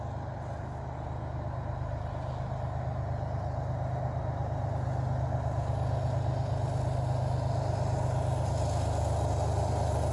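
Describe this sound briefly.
Two Canadian National diesel freight locomotives approaching, their engines a low steady drone that grows steadily louder.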